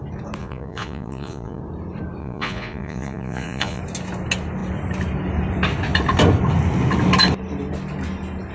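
Hand work on an old heavy horizontal diesel engine before starting: scattered metallic clicks and ticks over a low steady hum, building to two loud clanks a second apart near the end.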